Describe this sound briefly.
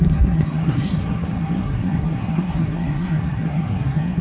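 Cabin noise inside an Airbus A320 taxiing: the steady whine of the jet engines at idle over a low rumble.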